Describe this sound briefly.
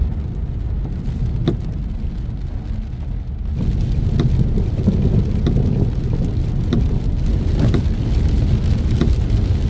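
Heavy rain falling hard, with many sharp individual drop hits over a steady low rumble.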